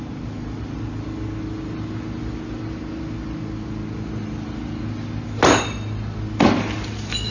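A golf club swung at something on a concrete garage floor: a sharp crack of the strike, then about a second later a second loud impact as the struck object hits something hard, followed by a short ringing clink. A steady low hum runs underneath.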